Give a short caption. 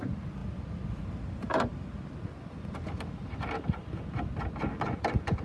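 Light, irregular metallic clicks and taps of a 13 mm wrench being fitted to and worked on the nuts of a Ford Bronco hood hinge.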